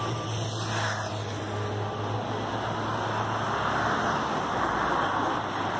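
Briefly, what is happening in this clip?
Road traffic on a busy city street: vehicles passing.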